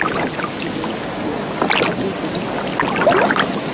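Water splashing and sloshing, with a few sharp splashes at irregular intervals.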